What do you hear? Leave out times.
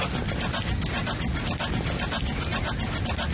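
Fire made by friction.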